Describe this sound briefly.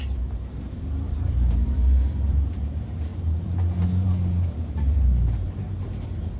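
Irisbus Citelis 18 CNG articulated bus's natural-gas engine heard from inside the bus while under way, its low note rising and stepping as the bus gathers speed and changes gear.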